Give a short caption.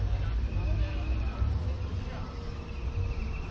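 Outdoor crowd ambience picked up by a walking camera: a steady low rumble on the microphone with faint voices of passers-by, and a faint high tone coming and going.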